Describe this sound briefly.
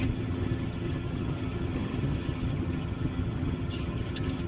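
A steady low hum.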